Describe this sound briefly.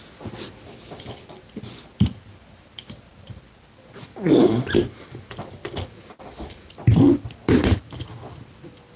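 Scattered light clicks and taps of small die-cast toy engines being picked up and set down in a row by hand.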